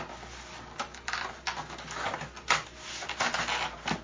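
Corrugated cardboard display pieces handled and fitted together by hand: a series of rustling scrapes and sharp taps, the loudest about three quarters of the way through.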